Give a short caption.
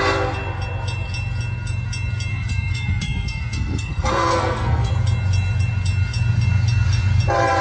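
Approaching diesel freight locomotive's air horn sounding a series of multi-note blasts, long ones with short ones between, in a grade-crossing pattern, over the steady low rumble of the engines. The horn and rumble grow louder as the train nears.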